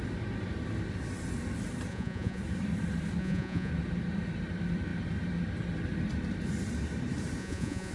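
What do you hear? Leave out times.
Car driving along a road.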